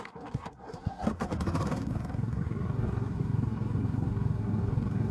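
Stiga Estate ride-on mower's single-cylinder Kohler petrol engine being cranked with the key. It fires unevenly for about two seconds, then catches and settles into steady running.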